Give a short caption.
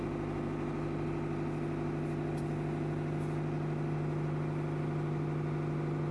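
Wooden river barge's engine running steadily, heard from inside the timber hull as a low, even hum.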